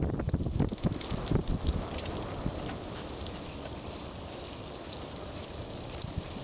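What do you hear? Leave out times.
Bicycle tyres rolling on an asphalt path, with wind buffeting the microphone.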